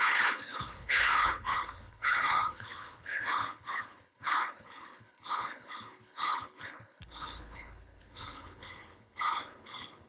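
A man's ragged, gasping sobs while crying in distress, about one breath a second, growing fainter and stopping near the end.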